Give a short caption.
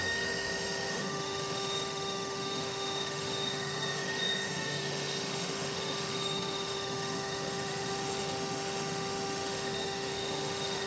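KUH-1 Surion helicopter's twin turboshaft engines and rotor running steadily in flight: a constant turbine whine of several steady high tones over a rushing noise.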